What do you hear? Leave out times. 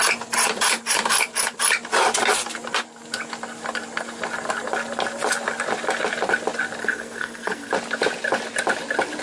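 Old rusty forged bench vise being wound open by its handle: a continuous run of dry metallic clicks, rattles and scraping from the screw and the loose handle.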